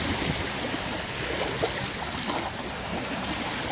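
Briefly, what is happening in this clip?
Small, calm sea waves lapping onto a sandy beach: a steady wash of water that swells a little now and then.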